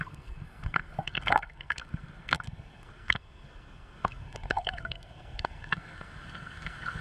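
Sea water sloshing and gurgling around a waterproof action camera held at the waterline, with irregular sharp slaps and splashes as small waves wash over the housing.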